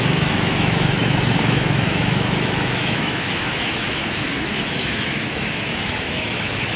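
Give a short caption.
Steady outdoor street ambience: a low traffic hum with faint, high bird chirps scattered through it.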